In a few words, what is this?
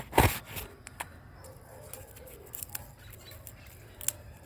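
animal call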